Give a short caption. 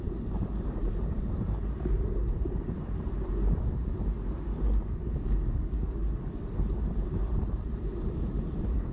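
Steady low rumble of wind and road noise on a camera riding along on a bicycle, with several sharp clicks or knocks scattered through.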